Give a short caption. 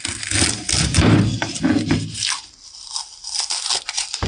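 A paper template being peeled and torn off a cut plywood piece.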